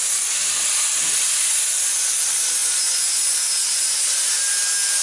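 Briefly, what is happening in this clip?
Air suspension on a 1956 Chevrolet truck hissing in a string of short bursts as its valves let air through to change the ride height, over a low steady hum.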